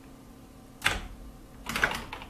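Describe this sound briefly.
Computer keyboard typing.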